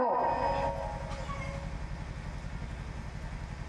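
A woman's voice trails off on a falling word at the start, then a steady low rumbling hum with a fast, even flutter carries on through the pause.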